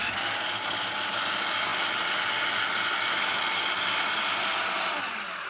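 Food processor motor switching on abruptly and running steadily, pureeing a thick mix of fried peanuts, garlic and dried chiles in oil into a smooth salsa; it winds down near the end.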